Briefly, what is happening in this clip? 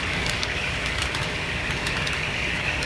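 HO-scale model freight cars rolling past: a faint steady hiss of metal wheels on the track.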